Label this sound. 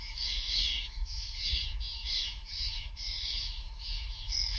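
starling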